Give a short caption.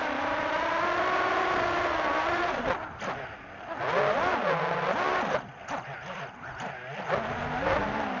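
FPV quadcopter's motors and propellers whining, the pitch rising and falling with the throttle.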